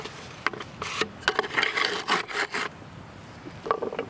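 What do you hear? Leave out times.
Wood being handled against wood and stone: a wooden cutting board and picnic basket scraping and knocking.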